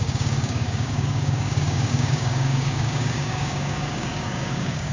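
Motorcycle engine idling steadily with a fast, even low pulse, growing a little fainter toward the end.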